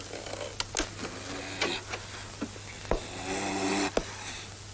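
About four sharp thuds of punches, the loudest a little past the middle, with a man's short grunts and groans between them, over a steady low hum.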